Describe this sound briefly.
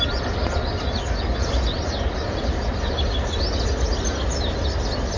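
Outdoor ambience: a steady low rumble with many small birds chirping faintly throughout.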